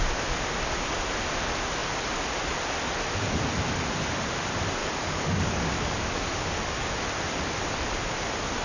One Hour Thunder & rain during the night in the middle of the bananas trees, in Veracruz.
Recorded by a setup ORTF with 2 Schoeps CCM4
On a Sound Devices Mixpre6 recorder
During a residency at Casa Proal (San Rafael, Veracruz)